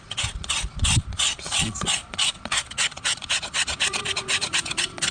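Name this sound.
knife scraping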